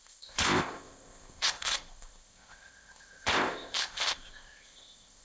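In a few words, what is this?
shotgun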